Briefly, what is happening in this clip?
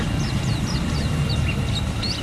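Caged white-eye (pleci) singing a long, fast run of high, thin chirps over a steady low rumble.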